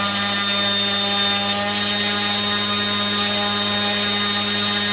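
750 kV brushless motor spinning a propeller on a thrust test stand near full throttle, drawing about 9 amps: a steady propeller drone with a thin high motor whine. The pitch rises slightly about two seconds in as the current is pushed up towards the maximum.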